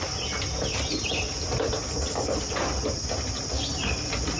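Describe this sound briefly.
Evening insect chorus: a faint, steady high chirring, with a few soft knocks and rustles scattered through it.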